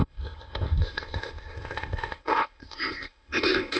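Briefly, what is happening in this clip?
Handling noises.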